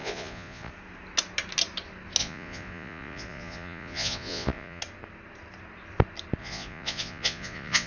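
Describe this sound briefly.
Scattered metallic clicks and clinks of a hand tool, a spark plug socket on an extension, working a spark plug loose and out of a BMW N62 V8 cylinder head.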